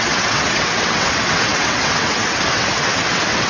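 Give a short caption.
Hailstorm: hailstones and rain pelting down onto the ground, a dense, steady rush that does not let up.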